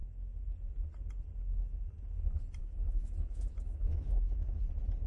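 Car driving, heard from inside the cabin: a steady low road and engine rumble, with a few light ticks and rattles.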